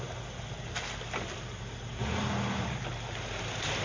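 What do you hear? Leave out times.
Suzuki SJ413 4x4's 1.3-litre four-cylinder engine revving up and down again and again as it drives through deep mud ruts, with mud splashing from the wheels.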